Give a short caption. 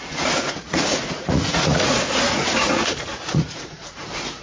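Cardboard boxes rustling, scraping and knocking as a smaller box is lifted out of a large shipping carton, with scattered thumps.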